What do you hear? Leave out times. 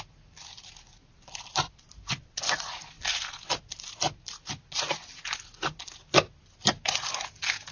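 Hands squeezing, pressing and pulling slime loaded with foam beads: crisp crackling and clicking as the beads shift, with the sticky tearing of thick slime being pulled apart.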